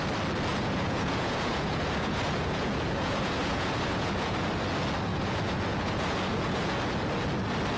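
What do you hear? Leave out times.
Loud, steady wind buffeting the action camera's microphone on a moving bike, a dense rushing roar that masks everything else.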